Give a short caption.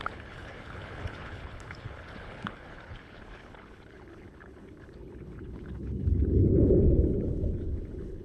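Muffled sound of seawater heard from inside a GoPro's waterproof housing as it drifts underwater near a sandy seabed. Surges of low rumbling water die down to a quiet stretch.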